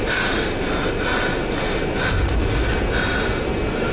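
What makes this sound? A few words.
breathing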